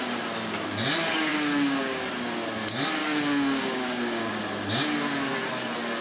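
Small two-stroke kart engine revved in repeated throttle blips about every two seconds: the pitch jumps up quickly, then sags slowly as the revs fall.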